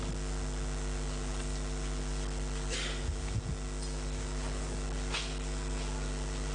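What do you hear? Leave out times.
Steady electrical hum made of several even tones over a low drone.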